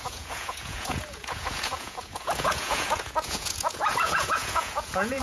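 A chicken squawking and clucking in alarm while being chased, with a burst of rapid squawks about four seconds in. Footsteps crunch and rustle through dry bamboo leaves throughout.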